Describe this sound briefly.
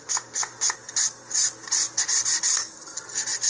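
Sandpaper rubbed back and forth over the edge of a thin balsa-wood fin, rounding over the leading edge.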